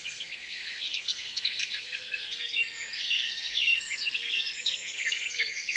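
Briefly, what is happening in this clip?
Dense chorus of many small birds chirping and chattering continuously, with rapid overlapping high calls.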